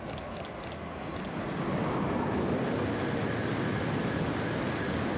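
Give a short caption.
Tokaido Shinkansen train passing through the station at speed without stopping.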